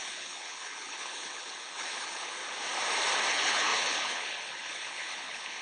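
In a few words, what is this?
waves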